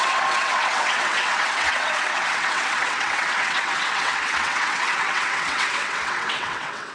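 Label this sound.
applause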